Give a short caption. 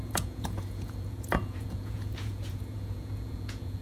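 Scattered clinks and taps of kitchen utensils, about five in all, two of them ringing briefly, over a steady low hum.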